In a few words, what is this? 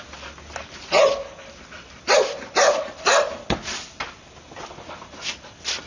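dog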